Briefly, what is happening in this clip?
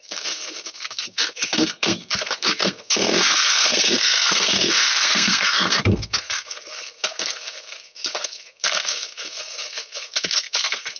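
Broken concrete chunks and rubble being picked up by gloved hands and dropped into a plastic bucket: irregular clattering knocks and scrapes.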